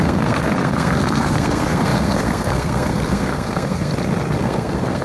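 Tracked all-terrain electric wheelchair driving over packed snow, its rubber tracks and drive giving a steady, grainy crunching rumble.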